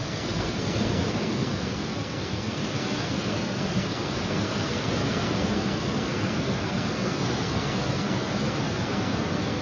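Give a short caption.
Steady rain falling on a pool's water and the surrounding leaves, an even hiss that swells a little now and then.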